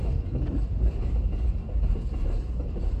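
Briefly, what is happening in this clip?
Freight train wagons rolling past on the track: a steady low rumble with light wheel clatter.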